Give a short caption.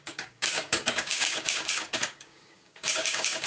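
1954 Alpina SK24 manual typewriter being typed on quickly.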